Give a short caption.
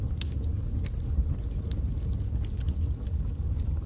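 Wood fire burning in a fireplace: a steady low rumble of the flames with scattered sharp crackles and pops from the burning logs.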